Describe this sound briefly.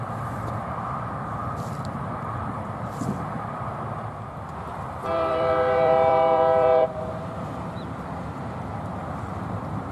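Air horn of CN 2445, a GE C40-8M diesel locomotive, blown as a grade-crossing warning: three long blasts, a short one.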